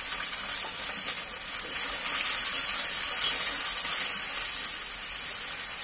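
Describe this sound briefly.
Chili soybeans in a cornflour-thickened sauce sizzling in a metal wok as they come to the boil.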